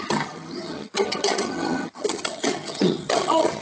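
Plastic cups knocked and set down on a wooden picnic table: scattered sharp taps at uneven spacing, with low voices between them.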